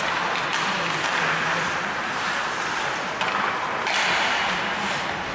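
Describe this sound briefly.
Ice hockey play on a rink: skates scraping and carving on the ice, with scattered sharp clacks of sticks and puck, over a steady hall background with faint distant voices.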